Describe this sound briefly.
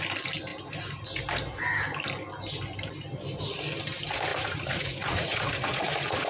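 Hands squeezing and crumbling lumps of packed sand in a basin of water.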